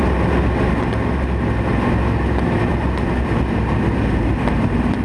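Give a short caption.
Dirt late model race car's V8 engine heard from inside the car, running loud and fairly steady throughout with only small shifts in pitch.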